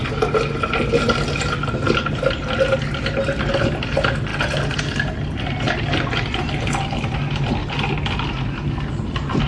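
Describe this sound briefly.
Orange juice poured from a carton in a steady stream into a glass carafe over ice, the filling note rising slowly in pitch as the carafe fills up.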